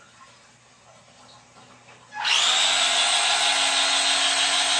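Feiyue FY-10 RC monster truck's electric motor and gear drivetrain spinning up under throttle with the truck held off the ground, its wheels spinning free. The whine starts suddenly about halfway in and holds at a steady pitch.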